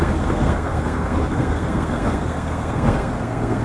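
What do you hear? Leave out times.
Motorcycle engine running at a steady highway cruise under wind and road noise, heard from a camera on the bike.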